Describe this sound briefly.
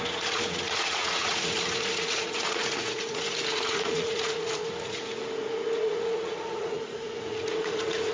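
Upright vacuum cleaner running with a steady motor hum as it picks up confetti dots off a rug.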